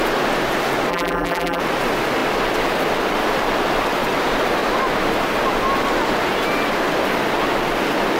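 Steady wash of sea surf along the shore, mixed with wind, with no distinct events standing out.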